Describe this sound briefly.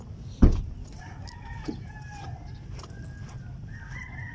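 Roosters crowing.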